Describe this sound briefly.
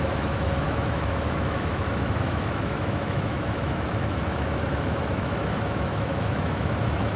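Steady city street traffic with engines running.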